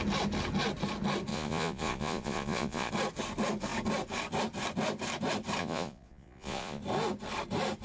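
Hand saw cutting through a board in quick, even back-and-forth strokes, about four a second. The sawing stops for a moment about five and a half seconds in, then starts again.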